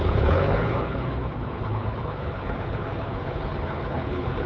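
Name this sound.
truck engine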